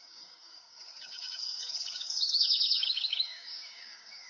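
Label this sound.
birds and insects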